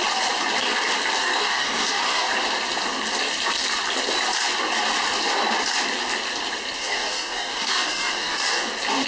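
African bush elephants drinking at a waterhole: water splashing and trickling as trunks dip and lift. Scattered short, sharp splashes or clicks stand out about seven times over a steady hiss.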